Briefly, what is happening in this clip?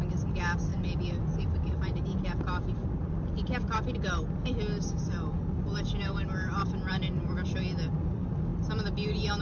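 Steady low road and engine rumble inside the cabin of a moving car, with voices talking over it.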